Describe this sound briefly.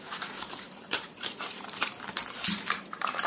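Cardboard packaging and the plastic film around a new router rustling and crinkling as they are handled, with scattered clicks and taps.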